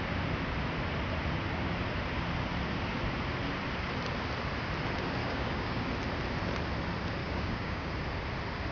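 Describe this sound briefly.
Steady city road traffic noise, a continuous wash of passing cars.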